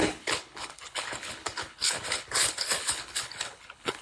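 Canadian polymer banknotes and a cash envelope being handled: a couple of sharp clicks near the start, then light, irregular rustling and crinkling.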